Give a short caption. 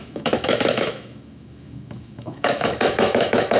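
Ice cream scoop knocked against the rim of a blender jar to shake off stuck ice cream: a few sharp knocks.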